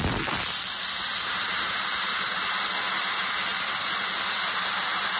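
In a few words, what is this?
air jack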